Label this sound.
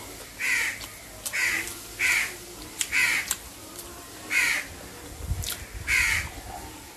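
crow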